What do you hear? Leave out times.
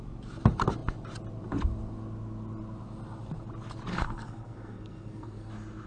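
A few sharp knocks and splashes at the boat's side as a blue catfish is held at the water's surface and let go.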